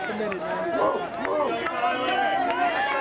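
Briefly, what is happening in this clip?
Trackside spectators yelling and cheering for the runners, many voices overlapping, some shouts drawn out.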